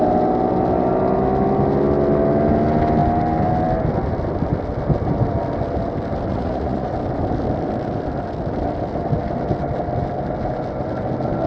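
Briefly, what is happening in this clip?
Motor scooter engine heard from the rider's own machine.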